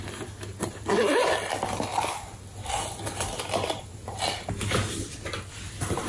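A small plastic makeup case being handled and opened: a run of small clicks and taps, with a louder rustling scrape about a second in, then taps as loose glitter is shaken out of it onto the slime.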